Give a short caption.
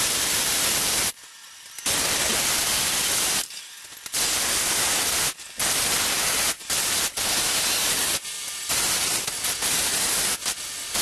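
Electric jigsaw cutting through a wooden board.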